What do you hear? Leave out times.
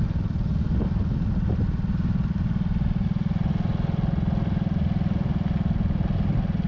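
A vehicle running steadily, its low rumble the loudest sound throughout.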